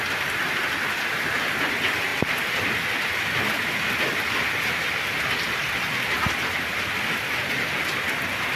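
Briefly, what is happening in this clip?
Steady rain falling: a continuous even hiss with occasional sharper ticks of single drops.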